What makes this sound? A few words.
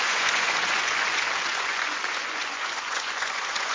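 audience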